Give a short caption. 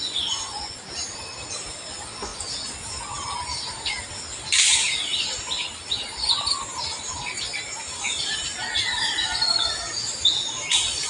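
Short, high squeaks and chirps from animals, coming in small clusters throughout.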